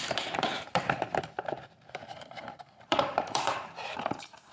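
Rigid clear plastic blister packaging crackling and clicking as it is handled and pried open: quick clusters of sharp clicks, a lull in the middle, then another flurry about three seconds in.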